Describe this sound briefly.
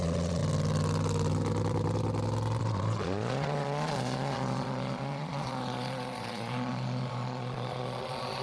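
Mega truck's engine revving hard in a mud bog, with tyres churning and throwing mud.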